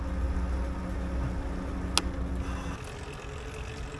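Lectric XP Trike's electric hub motor whining steadily while riding, over a low rumble of tyres and wind. The whine fades out and the sound drops about three seconds in as the trike slows. There is a single sharp click about two seconds in.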